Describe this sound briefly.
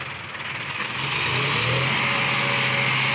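John Deere 5005 tractor's diesel engine running as it works a front loader through soil.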